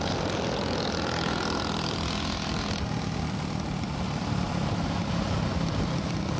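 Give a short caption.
Motorbike engines cruising at a steady speed, a steady engine note holding one pitch over road and wind noise.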